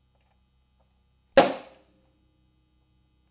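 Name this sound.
hammer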